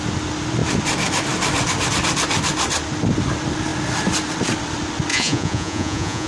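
Quick, even strokes of a hand tool rubbing and scraping along the wooden handle of a cricket bat, about six a second for two seconds, then a few single strokes: the new handle being shaped to fit the blade. A steady fan hum runs underneath.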